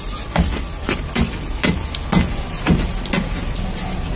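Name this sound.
dirt chipping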